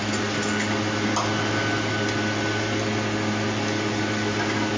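A steady machine hum with an even, unchanging pitch, and one light sharp click about one and a half seconds in.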